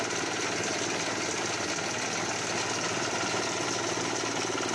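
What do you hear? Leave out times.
Zaaga Inotech rice combine harvester running steadily, its engine holding an even, unbroken drone with a low hum.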